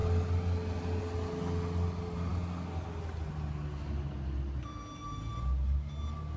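A JCB farm machine's diesel engine running steadily with a low drone. About four and a half seconds in, a high beeping tone sounds for about a second, then again briefly.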